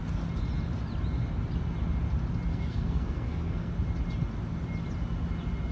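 Outdoor wind buffeting the microphone with a low, uneven rumble, while small birds give a few short, faint chirps.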